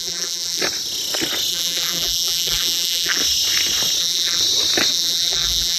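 A steady, high-pitched chorus of insects that swells about two seconds in, over irregular footsteps on a dirt and gravel track.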